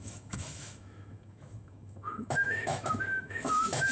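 A man whistling a short tune of separate notes, starting about halfway in, with a few light clicks from handling the scratchcard.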